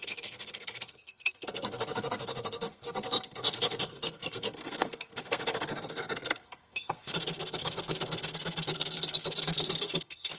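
Veritas flush-cut saw sawing off glued-in wooden wedges flush with a walnut surface: quick rasping strokes in about five bursts separated by brief pauses.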